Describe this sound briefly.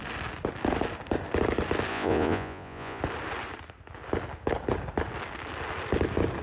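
Aerial fireworks going off in a rapid, irregular string of sharp bangs with crackling.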